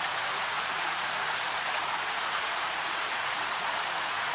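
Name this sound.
stream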